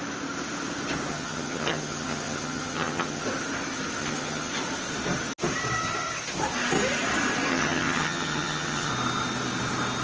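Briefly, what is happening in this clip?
Mazak Integrex 200-4S CNC mill-turn machine running.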